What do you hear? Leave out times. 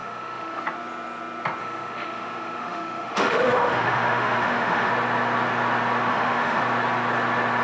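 A steady hum with a few light clicks.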